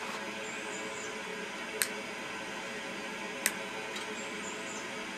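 Power vent water heater's exhaust blower running steadily, an even whir with a constant hum. Two sharp clicks, about two seconds in and again near four seconds, from zip-tie ends being snipped off.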